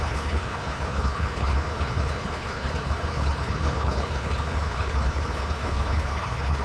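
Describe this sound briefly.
Glassworking torch flames burning steadily: a continuous hiss over a low steady hum.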